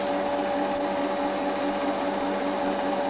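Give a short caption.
Cine film projector running: a steady mechanical whir with fixed tones that does not change.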